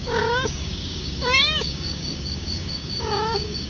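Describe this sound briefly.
Kitten mewing.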